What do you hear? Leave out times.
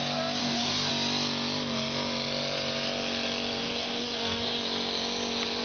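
Nissan Titan's VK56 5.6-litre V8 running hard at steady high revs under full load while pulling a weight-transfer sled. The pitch holds nearly level.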